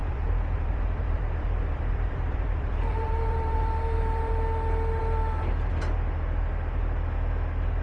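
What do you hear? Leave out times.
Car-carrier trailer's hydraulic deck system being worked: a steady low drone of the truck's engine driving the hydraulic pump.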